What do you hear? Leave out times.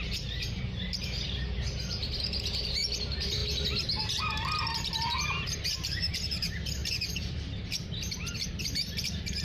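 A flock of caged lovebirds chattering, with quick, high chirps overlapping all through.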